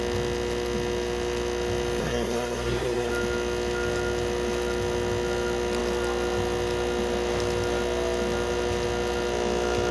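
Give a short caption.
Breville 870XL espresso machine's vibratory pump humming steadily while pulling an espresso shot, the pump pressure holding very consistent.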